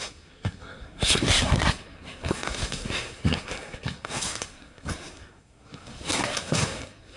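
Footsteps of a person walking on the forest floor: irregular crunching and rustling steps, loudest in a cluster about one to one and a half seconds in and again near the end.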